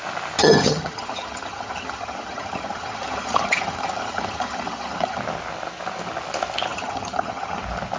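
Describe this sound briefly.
Steel spoon clinking and scraping against a nonstick kadai while a thick coconut-paste curry of raw banana (erissery) simmers with a soft, steady bubbling.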